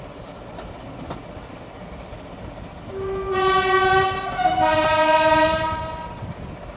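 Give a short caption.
Two-tone horn of a Class 14 diesel-hydraulic locomotive sounding a warning for a level crossing ahead.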